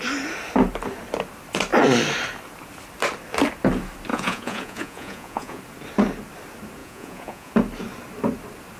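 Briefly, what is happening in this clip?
A plastic water bottle being drunk from and handled: scattered clicks, taps and crinkles.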